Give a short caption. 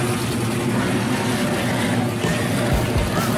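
A 1965 Chevelle SS's engine running steadily as the car drives slowly past, with voices in the background.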